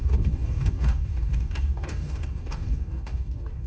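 Low, steady rumble of a car driving slowly over a rutted sandy beach, heard from inside the cabin, with scattered light clicks and ticks throughout.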